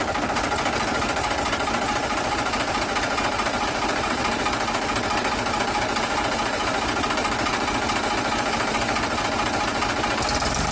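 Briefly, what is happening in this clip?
Mahindra tractor's diesel engine running steadily.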